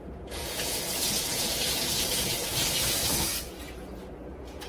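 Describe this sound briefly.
Kitchen sink faucet running while hands are washed under it.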